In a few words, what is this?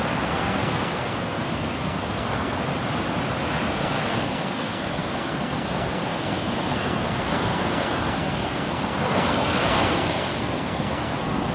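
surf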